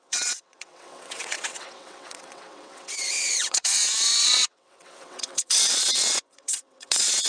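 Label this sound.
cordless drill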